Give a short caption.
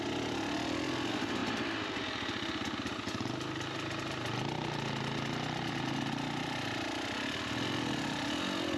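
Enduro dirt bike engine running while riding off-road, its pitch rising and falling with the throttle.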